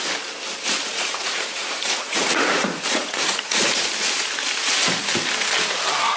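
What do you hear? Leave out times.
Plastic bags of frozen chicken crinkling and rustling as they are rummaged through and pulled about in a packed freezer, with many short clicks and knocks among them.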